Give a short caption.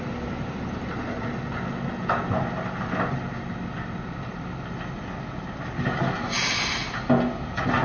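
Dump truck's diesel engine running as the tipper bed rises and the load of soil and rock slides out onto the ground.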